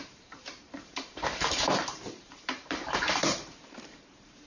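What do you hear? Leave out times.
Carrion crow bathing in a plastic bucket of water: irregular bursts of splashing and wing-flapping, with short knocks in between and quiet gaps.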